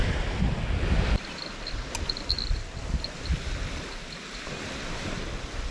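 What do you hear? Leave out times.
Wind buffeting the microphone over small waves washing onto a sandy beach.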